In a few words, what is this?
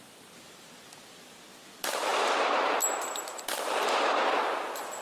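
pistol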